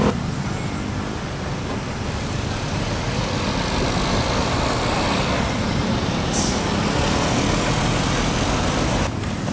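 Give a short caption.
Street traffic: motorcycles and motorized tricycles running and passing, with engine noise throughout.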